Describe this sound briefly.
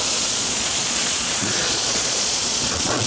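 Potatoes and onions frying in a pan, giving a steady sizzle.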